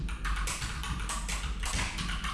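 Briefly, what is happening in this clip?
Typing on a computer keyboard: a fast, uneven run of keystrokes.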